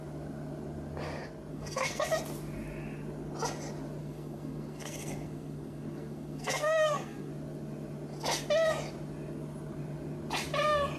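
Maine Coon cat meowing: a few short, softer calls, then three loud drawn-out meows about two seconds apart in the second half, each rising and then falling in pitch.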